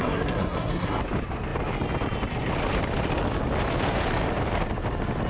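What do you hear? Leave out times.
Heavy wind buffeting the microphone on a moving roller coaster, over the train's steady rumble on the track.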